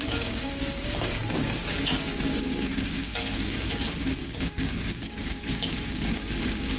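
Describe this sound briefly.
Spice paste, anchovies and freshly added petai beans sizzling in a hot wok, with a spatula stirring and scraping against the pan in irregular strokes.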